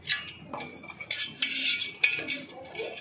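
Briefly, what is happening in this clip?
Stainless-steel mixer-grinder jar and its blade assembly being handled: an irregular string of sharp metal clinks and clanks, some ringing briefly.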